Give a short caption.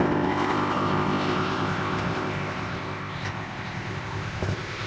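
Road traffic passing close by.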